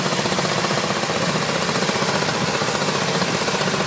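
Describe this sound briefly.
Tractor engine running steadily and loudly close by, with a fast, even pulsing beat that does not let up.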